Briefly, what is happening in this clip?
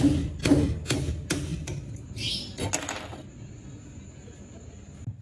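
A steel bar knocking and prying the wooden handle scales off a rusty knife's tang.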